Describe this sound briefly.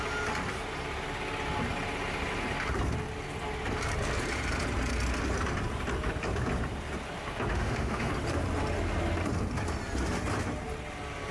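Automated side-loader garbage truck's diesel engine running as it pulls along the curb, with air-brake hisses, clanks and the whine of its hydraulic arm.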